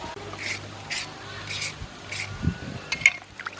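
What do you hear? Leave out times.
Water sloshing in a metal pan as cut green vegetables are rubbed and washed by hand.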